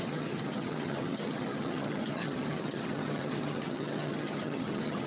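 Steady in-flight cabin noise of a Boeing 767-300ER on approach with flaps extended: an even rush of engine and airflow noise that holds at one level throughout, with a few faint high clicks.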